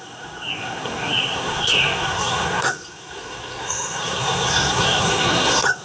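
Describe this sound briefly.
Hand hammer striking hot steel on an anvil: one blow.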